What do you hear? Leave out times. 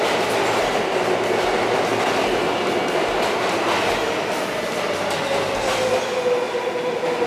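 Subway train running alongside the platform, its wheels clattering on the rails.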